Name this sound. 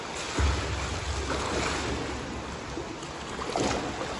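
splashing water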